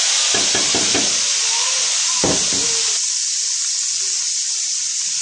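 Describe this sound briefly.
Sliced onions sizzling loudly in hot oil in a kadhai, a steady frying hiss.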